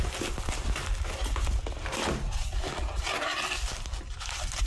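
Rustling and crinkling of bubble wrap, plastic and cardboard packaging being handled as a product box is lifted out and opened, with scattered light knocks and clicks.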